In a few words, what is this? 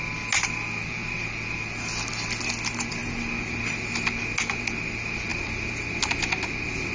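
keyboard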